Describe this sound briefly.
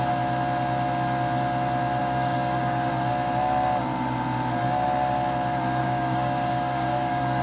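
32-line mechanical television running.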